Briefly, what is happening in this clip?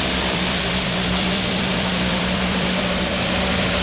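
Grumman-Schweizer Super B Ag-Cat's Garrett turboprop engine running on the ground, its propeller turning.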